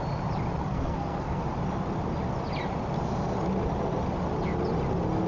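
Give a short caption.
Outdoor ambience: a steady low rumble.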